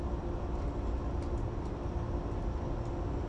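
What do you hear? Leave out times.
Steady hum of a stationary Sanyo Electric Railway electric train's onboard equipment while it waits at a station. A few steady tones sit over a low rumble, with no change in pitch or level.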